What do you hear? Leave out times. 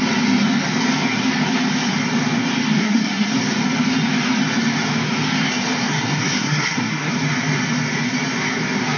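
Diesel locomotive hauling a freight train past at close range: a steady engine drone with the rumble of the wagons rolling over the rails.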